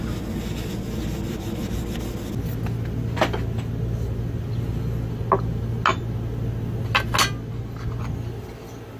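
A cloth rubbing over the wooden handle of a small axe, wiping it down, over a low steady hum that stops about eight seconds in. A few sharp clinks cut through, the loudest about five and a half seconds in.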